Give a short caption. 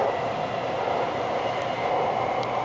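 Taipei Metro C381 train heard from inside the car, its traction motors and inverter whining as the train picks up speed. Several whine tones climb steadily in pitch over running rumble that grows slowly louder.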